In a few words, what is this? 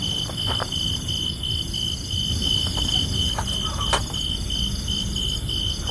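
insects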